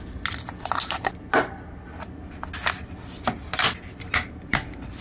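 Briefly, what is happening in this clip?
AA batteries and a plastic TV remote being handled as the batteries go into its battery compartment: an irregular string of sharp plastic clicks and short rattles.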